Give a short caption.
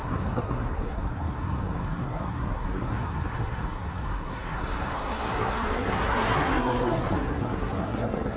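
Steady road and tyre noise of a car driving in city traffic.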